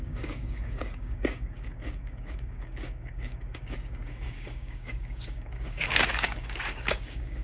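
A person chewing a bite of wheat cracker topped with tuna salad, with faint, irregular crunches. About six seconds in there is a brief, louder noise.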